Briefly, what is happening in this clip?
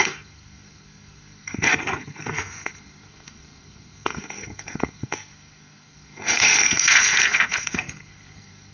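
Paper pages of an instruction manual being turned and handled, rustling in bursts.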